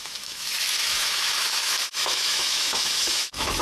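Chicken wings sizzling in a nonstick frying pan as a dark liquid is poured in, a steady hiss that swells about a second in. It breaks off briefly twice, and a short, louder burst comes near the end.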